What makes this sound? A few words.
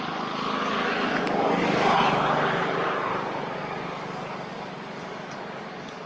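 engine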